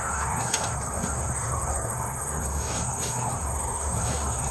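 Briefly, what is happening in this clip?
A steady high-pitched insect chorus, with a low steady rumble underneath and a few faint clicks and rustles.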